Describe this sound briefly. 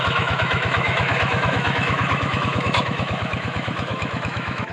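Single-cylinder diesel engine of a two-wheel hand tractor plowing a flooded rice paddy, running with a fast, even chug.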